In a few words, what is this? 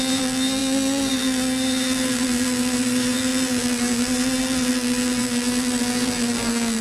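drone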